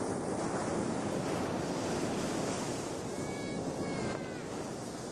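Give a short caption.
Ocean waves breaking on a sandy beach.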